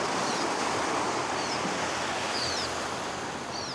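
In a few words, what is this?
ocean waves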